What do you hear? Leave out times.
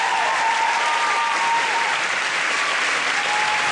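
Audience applauding steadily in a concert hall, with a few drawn-out cheers over the clapping.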